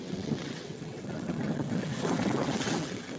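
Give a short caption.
Wind rushing over the camera microphone while skiing downhill, mixed with the hiss and scrape of skis sliding on snow.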